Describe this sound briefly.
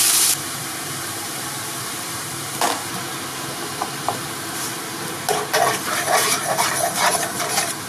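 Cornstarch-coated small gobies deep-frying in hot oil in a wok: a loud, steady sizzle.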